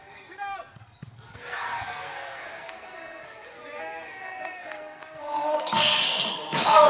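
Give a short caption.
Live sound of a basketball game in a gym.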